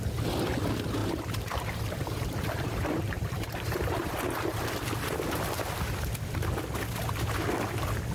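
Netted pond fish thrashing and splashing in shallow water inside a seine net as they are grabbed and tossed into baskets: many short, irregular splashes. A steady low drone and wind on the microphone run underneath.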